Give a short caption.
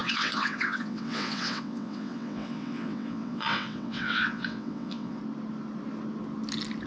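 Small splashes and drips of liquid marinade in a stainless-steel pot of fish pieces, coming in short spells.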